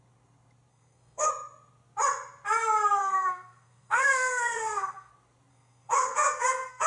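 African grey parrot imitating a dog barking. Short barks start about a second in, followed by two longer barks sliding down in pitch, then a quick run of short barks near the end.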